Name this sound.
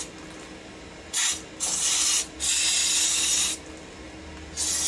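aerosol spray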